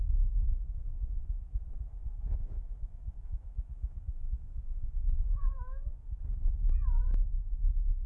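A cat meows twice, two short wavering calls about a second apart, a little over halfway through. Under them runs a steady low rumble of handling noise from the camera worn on the cat, with a few faint clicks.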